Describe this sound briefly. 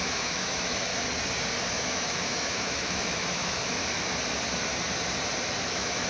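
Steady, even hiss like static.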